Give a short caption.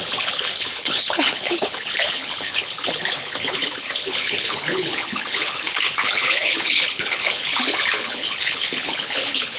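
Muddy pond water trickling and lapping as a person wades waist-deep and sweeps a landing net through it, with scattered splashes.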